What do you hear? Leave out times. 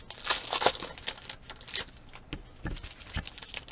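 Cardboard trading-card box being torn open and its foil-wrapped packs handled and stacked: a long, irregular run of crinkles, crackles and short rips.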